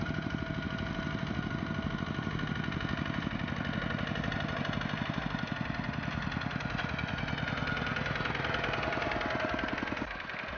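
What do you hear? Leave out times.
Single-cylinder diesel engine of a two-wheel walking tractor chugging with a fast, even knock as it hauls a trailer through deep mud.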